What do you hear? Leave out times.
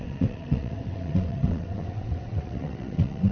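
JR 683 series limited-express electric train pulling out of the station. Its motor whine rises in pitch as it accelerates, and the wheels clack over the rail joints faster and faster.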